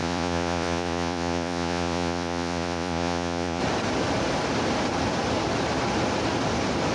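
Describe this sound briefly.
Small waterfall pouring over a rock ledge into a pool: a steady, even rush of falling water with no change.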